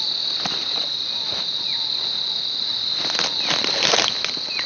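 An insect keeps up a steady high-pitched buzz. A few crunching footsteps on dry ground and brush come about three to four and a half seconds in.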